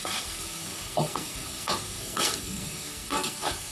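Steel ladle stirring a thin leafy curry in a kadhai, with about eight short scrapes and knocks of the ladle against the pan over a steady sizzle of the simmering curry.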